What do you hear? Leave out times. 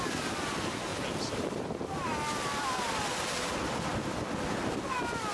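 Wind and water rushing past a ship's bow under way, with several faint falling whistle-like tones.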